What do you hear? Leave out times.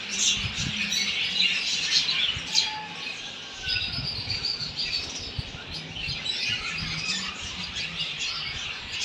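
Many caged small parrots chirping and squawking at once, a continuous busy chatter with a few faint low knocks beneath it.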